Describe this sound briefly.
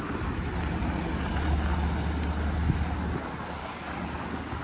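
Motor traffic on a busy main road passing close by, heard over wind noise on the microphone of a moving bicycle.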